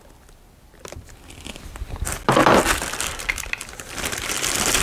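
Plastic wrapping crinkling and rustling as a bagged mini chainsaw is pulled out of its hard plastic case, starting about a second in, with one louder knock about two and a half seconds in.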